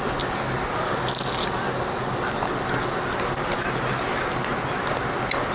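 Close mouth sounds of biting and chewing a Taco Bell Mexican pizza, tortilla shells a little soggy, giving scattered small wet clicks and soft crunches, the sharpest near the end. A faint steady low hum runs underneath.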